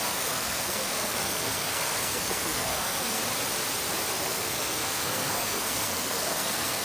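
Steady, even rush of water from the river and waterfall.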